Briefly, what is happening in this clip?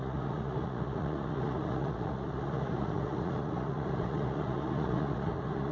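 A car cruising steadily at about 100 km/h, heard from inside the cabin: an even engine drone at just under 2,000 rpm mixed with road and tyre noise.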